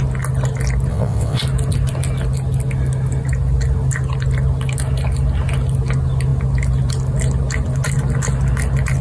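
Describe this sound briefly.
A cat eating wet cat food from a plate: small, irregular wet chewing and lapping clicks, over a steady low hum.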